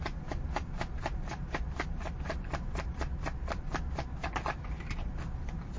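A tarot deck being shuffled in the hands, a steady run of soft card slaps about five a second that thins out about four and a half seconds in.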